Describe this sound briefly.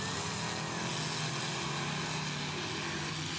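Several off-road derby cars' engines revving hard together. Their pitches rise and fall again and again over a constant loud drone.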